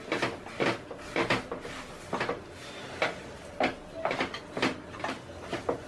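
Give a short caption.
Silicone spatula scraping and knocking in a nonstick kadai as sesame seeds are stirred into sticky jaggery syrup.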